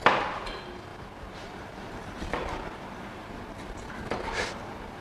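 Kitchen knife cutting a green pepper on a cutting board: one sharp knock of the blade on the board about half a second in, then a few soft cuts.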